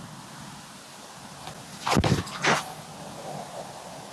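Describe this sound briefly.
A disc golf backhand throw.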